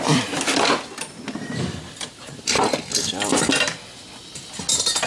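Scattered metal clinks and knocks, a few sharp ones a second or so apart, as a Honda lawn mower engine and its parts are handled and worked loose.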